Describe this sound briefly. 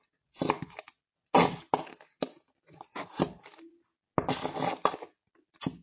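A plastic bottle of white glue squeezed over and over into a plastic tub, giving a string of short, irregular squelching bursts as glue and air are forced from the nozzle.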